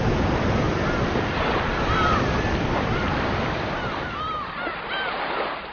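Ocean surf washing, with gulls crying several times over it; the surf fades away about four and a half seconds in, leaving a few last cries.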